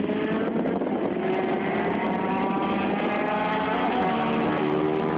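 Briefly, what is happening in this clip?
Several racing motorcycle engines revving hard at once, their pitch rising and falling as the bikes accelerate through a turn and pass by.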